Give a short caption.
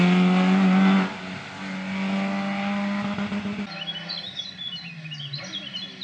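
Peugeot 206 rally car engine revving hard through its gears on a special stage, its pitch climbing and falling again and again as it comes closer and louder.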